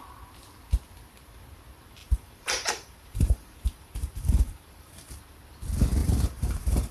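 Pet canary's wings flapping in short fluttering bursts as it lands and balances on a finger, mixed with several sharp clicks.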